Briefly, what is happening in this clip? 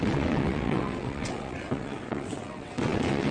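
Fireworks display.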